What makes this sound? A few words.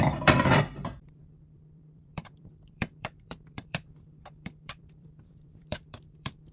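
tongs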